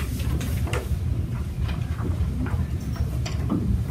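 Light, irregular taps and clicks of children's pencils and crayons on desks, about ten in four seconds, over a steady low room hum.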